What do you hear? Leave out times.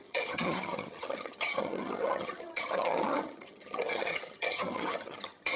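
Water poured from a steel bowl into an aluminium pressure cooker of chicken curry.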